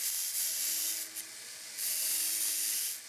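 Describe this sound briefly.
Steel screwdriver shank being ground on a 1x30 belt sander with a coarse 40-grit belt, throwing sparks: a harsh hiss with each pass of the steel against the belt, over the sander's motor running steadily.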